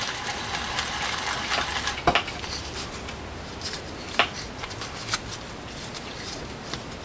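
Freshly reassembled Shimano Corsair 400 baitcasting reel being worked by hand: a faint whirr and rattle of the gears as the handle is turned for the first couple of seconds, then a few sharp clicks, the first about two seconds in.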